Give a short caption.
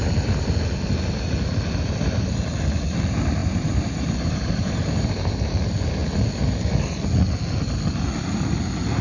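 Handheld gas torch burning steadily, a low rumble with a hiss, as its flame singes the fur off a small animal carcass.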